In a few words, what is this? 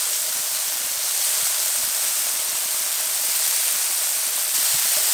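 frying pan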